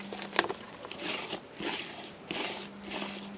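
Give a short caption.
Cloth rubbing, with crinkling and scraping as a long wrapped strip is wiped and handled by hand.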